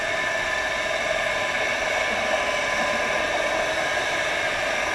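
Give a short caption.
Steady underwater hiss and whir heard through a GoPro Hero 3's sealed waterproof housing at about 15 feet down, even and unchanging with no distinct events.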